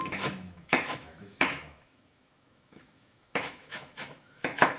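Kitchen knife chopping onion on a wooden cutting board: a few separate chops, a pause, then a quicker, uneven run of chops.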